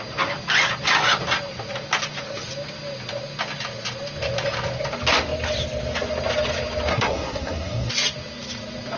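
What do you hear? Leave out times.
Hands handling and fitting 3D-printed plastic model-plane parts: scattered light clicks and rubbing, with two sharper knocks.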